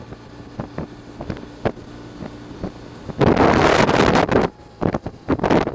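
Wind buffeting the microphone on a moving BMW touring motorcycle, with the engine's steady low hum underneath. A loud blast of wind noise comes about three seconds in and lasts about a second, followed by shorter gusts.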